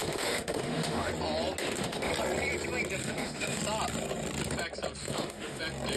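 Two Beyblade Burst spinning tops whirring in a plastic stadium, with scattered sharp clicks as they knock together and scrape the stadium floor and walls.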